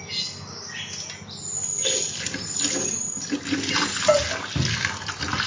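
Freshly boiled water poured from a pot onto greasy baking utensils in a stainless steel bowl, splashing, starting about one and a half seconds in; the hot water is poured to cut the grease on them.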